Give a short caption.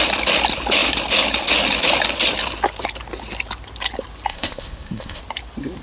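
Dog lapping a drink out of a fountain-drink cup.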